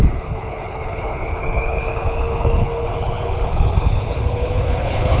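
Aircraft engines with a whine that rises steadily in pitch, over a low rumble; a second rising whine comes in near the end.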